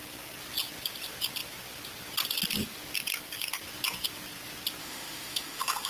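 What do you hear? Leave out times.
Computer keyboard being typed on: faint rapid key clicks in bursts, with short pauses between words.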